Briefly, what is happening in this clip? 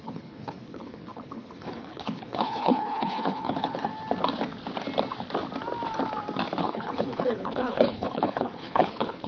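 A man's voice singing a chant in long, drawn-out held notes that bend at their ends, over a steady clatter of hoofbeats from working animals.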